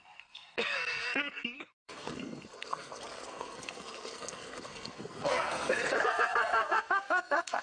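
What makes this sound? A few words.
water splashing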